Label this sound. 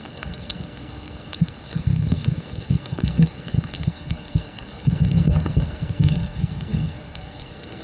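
ferret licking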